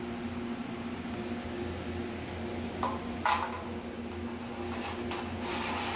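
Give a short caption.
Steady machine hum, with scraping and rubbing as metal chips are cleared out of a machined bore by hand and with a tool.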